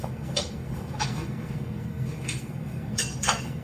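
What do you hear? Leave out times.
Irregular metal clinks and knocks from iron weight plates and the hub shifting on a loaded hub-lift pin as it is gripped and pulled.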